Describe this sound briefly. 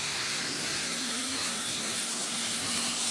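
Super Stock pulling tractor's turbocharged diesel engine at full throttle under load, dragging a weight-transfer sled, with a high whistle over the engine.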